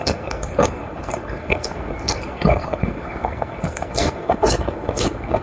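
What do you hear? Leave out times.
Close-miked chewing of fried rice and fried fish: many small wet mouth clicks and smacks.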